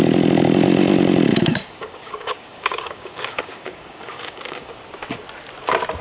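A chainsaw mounted in a chainsaw mill runs at full throttle ripping a pine log, then cuts off abruptly about one and a half seconds in. After it stops come light footsteps and small knocks, with a sharper clunk near the end.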